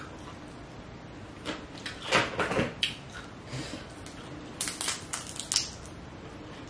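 A boiled crawfish's shell cracking and crackling as it is peeled apart by hand. The cracks come in short clusters, one about two seconds in and another about five seconds in.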